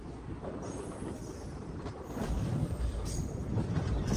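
Express train's coaches running on the track, heard from an open coach window: a steady rail and wheel noise that grows louder from about two seconds in.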